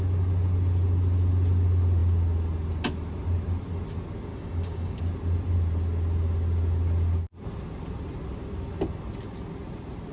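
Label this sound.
plastic bag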